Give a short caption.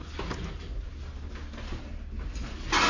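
Clatter of objects being handled: framed pictures, boards and boxes knocking and scraping as they are flipped through, lifted and set down.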